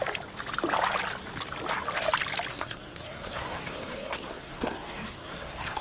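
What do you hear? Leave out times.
Water splashing and trickling as hands scoop and splash in shallow water.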